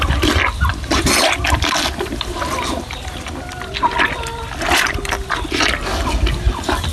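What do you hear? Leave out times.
Chicken clucking in short, soft calls, with scattered clicks and knocks from a cow feeding at a basin.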